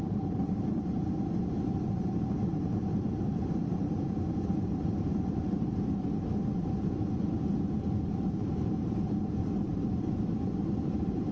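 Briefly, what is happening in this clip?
Jet airliner cabin noise on the ground after landing: engines running with a steady whine over a loud, even rumble, heard from inside the cabin as the plane rolls along the runway and taxiway.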